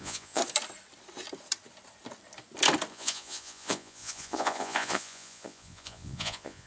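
The metal-cased transmitter unit of a WW2 German FuG 10 aircraft radio being slid and pushed into its wooden mounting frame: scraping against the wood with a series of knocks and clicks, and a dull thud near the end as it seats.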